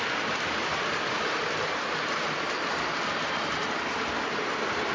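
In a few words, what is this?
model train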